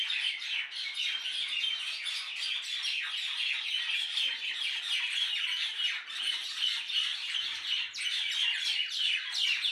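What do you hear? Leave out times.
Dense, continuous chatter of many small birds chirping and calling over one another.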